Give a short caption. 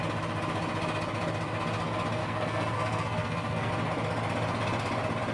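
BR Class 14 diesel-hydraulic locomotive D9526, its Paxman six-cylinder diesel engine ticking over steadily while the loco stands at the platform.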